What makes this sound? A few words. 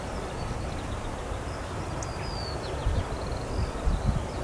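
bird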